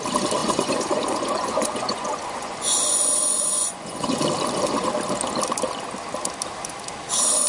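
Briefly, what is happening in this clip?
A scuba diver breathing through a regulator underwater.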